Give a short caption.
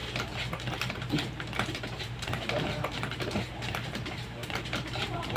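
Mini pedal exerciser being pedalled, giving a rapid, irregular clicking and rattling as it turns, over a low steady hum.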